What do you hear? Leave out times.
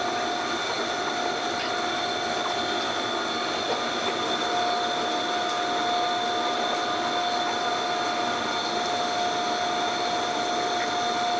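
Steady machine noise with a constant whine over a hiss, unchanging throughout.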